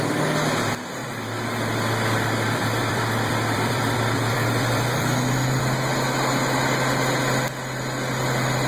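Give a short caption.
Supercharged Ford 5.0 V8 of a 1992 Mustang LX with a Vortech V1 centrifugal blower, running on a chassis dyno. The engine holds a steady note.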